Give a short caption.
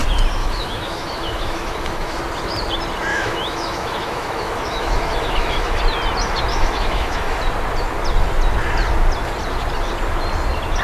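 A train passing on the track.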